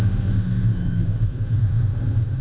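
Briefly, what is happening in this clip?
A 2003 Mazda Miata's 1.8-litre four-cylinder engine running hard, heard from inside the cabin with road and wind noise. The engine note holds fairly steady and shifts in pitch a few times.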